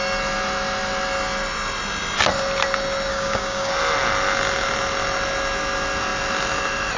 Hydraulic log splitter
An 8-ton log splitter splits a log making a large crack followed by some satisfying creaking noises.
Zoom F3, pluggy mics
splinter, machine, wood